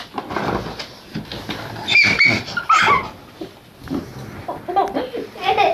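Clear plastic packaging and tape crackling and rustling as a cardboard doll box is torn open, with two short, loud, high-pitched cries about two and three seconds in.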